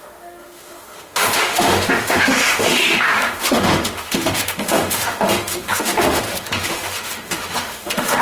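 Two cats fighting. A faint low growl comes first, then about a second in, loud screeching and hissing starts suddenly, with scuffling and thumps of their bodies on the wooden deck boards.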